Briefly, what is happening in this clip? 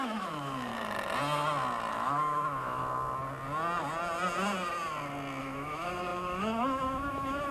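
A radio-controlled race boat's engine running hard on the water. Its pitch climbs and falls repeatedly as the throttle comes on and off through the turns.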